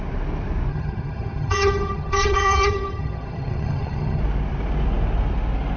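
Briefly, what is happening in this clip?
Mercedes-Benz Actros 1851 truck sounding its horn: a quick run of short toots.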